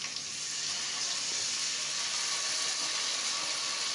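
Sauce poured into a hot kadai of onions and capsicum frying in oil: a steady sizzle that swells a little about half a second in as the liquid hits the hot pan.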